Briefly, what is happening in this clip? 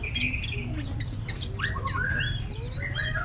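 Oriental magpie-robin (kacer) calling, a busy run of chirps and whistles.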